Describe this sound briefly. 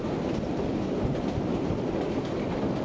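Vintage Low-V subway car running along elevated track, a steady loud rumble with wheels clacking over the rail joints.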